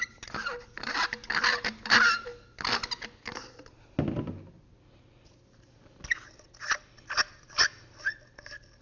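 Metal smooth-bore nozzle tips being unscrewed and handled: scraping and clinking, then a single thump about three and a half seconds in. A run of short clicks follows near the end.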